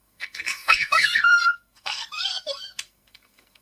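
A young child's high-pitched giggling and laughter in two bursts, the first about half a second in and the second just after two seconds, with a short sharp click near the end.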